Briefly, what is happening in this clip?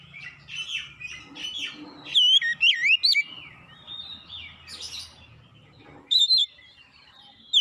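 Oriental magpie-robin singing.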